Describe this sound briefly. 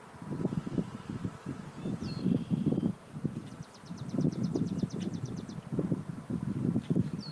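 Honeybees buzzing around an open hive, the buzz swelling and fading irregularly as individual bees fly close past the microphone.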